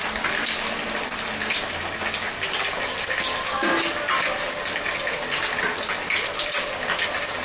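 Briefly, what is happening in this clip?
Masala-coated fish pieces deep-frying in hot oil in an aluminium kadai: a steady sizzle dotted with many small crackling pops.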